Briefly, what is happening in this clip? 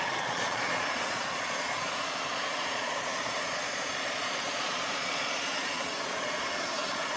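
Stanley hot air gun blowing steadily, heating shrink film so it tightens around a pack of juice bottles.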